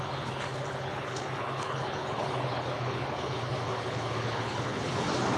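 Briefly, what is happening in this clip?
Freight train of milk tank wagons hauled by diesel locomotives rolling past, with a steady low engine drone.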